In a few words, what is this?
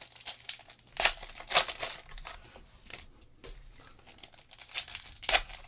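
card pack wrapper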